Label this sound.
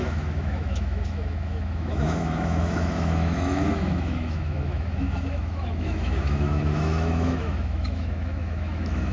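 car engine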